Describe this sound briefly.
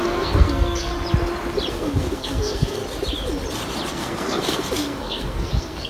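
Birds at the seashore: pigeons cooing and small birds giving many short, high chirps again and again.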